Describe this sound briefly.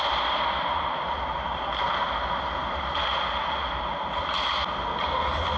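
Indoor ice-rink ambience with a steady high whine, broken by a few short scrapes of hockey skate blades on the ice.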